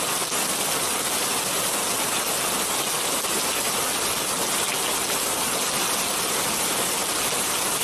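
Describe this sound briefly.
Steady, even rain-like hiss with no breaks or changes.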